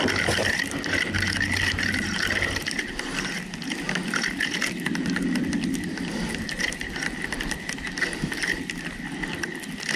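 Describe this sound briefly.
Spinning reel being cranked, its gears giving a fast run of small clicks and a whirr as a bottom-fishing line is wound in.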